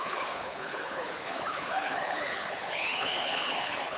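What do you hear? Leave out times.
Crowd din at an indoor water park: many overlapping voices and children's shouts over the steady rush and splash of pool water. It is loud throughout.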